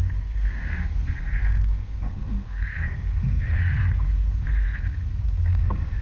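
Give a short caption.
Small fishing boat under way at sea: a steady low rumble of motor and wind.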